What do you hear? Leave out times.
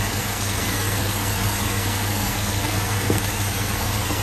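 Sliced saffron milk caps, onion and garlic sizzling steadily in oil in a hot frying pan, over a steady low hum.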